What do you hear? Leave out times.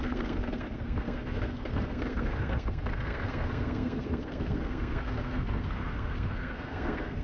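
A mountain bike descending a dirt trail: steady wind rushing over the action camera's microphone, with tyre roll and the bike rattling over the rough ground.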